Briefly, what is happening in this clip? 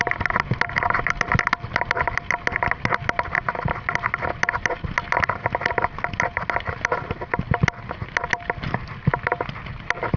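Mountain bike rolling fast down a bumpy dirt singletrack: a constant, irregular rattle and clatter of the bike and its gear jolting over the rough ground, over the steady noise of the tyres on dirt.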